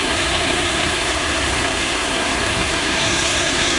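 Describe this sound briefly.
2015 Toyota Corolla S's 1.8-litre four-cylinder engine idling steadily with the hood open, a steady hum running over the idle.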